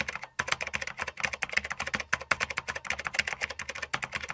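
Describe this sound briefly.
Fast typing on a computer keyboard.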